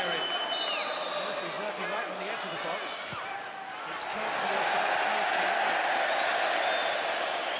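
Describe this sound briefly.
Football stadium crowd singing and chanting steadily.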